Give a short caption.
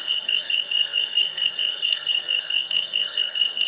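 Rainforest chorus of calling animals: one steady, high-pitched call pulsing in an even rhythm, dipping briefly a few times.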